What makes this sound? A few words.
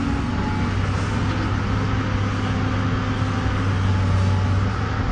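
engine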